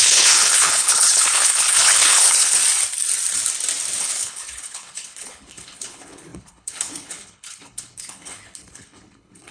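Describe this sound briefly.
Clear plastic wrap crinkling and crackling as it is peeled off a gift box and crumpled.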